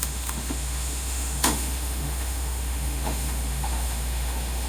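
Heavy diesel engine idling steadily with a deep, even hum, broken by one sharp knock about one and a half seconds in and a few fainter clicks.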